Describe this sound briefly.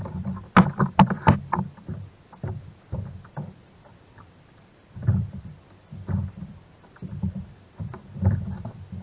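Sea water lapping and sloshing against a kayak's hull, picked up through a camera mounted on the kayak, in irregular low surges. Sharp knocks against the hull come now and then.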